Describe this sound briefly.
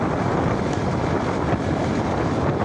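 Hazara Express passenger train running at speed: a loud, steady rushing rumble with a few brief clicks.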